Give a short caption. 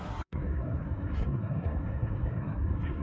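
City street ambience: a steady rumble of road traffic.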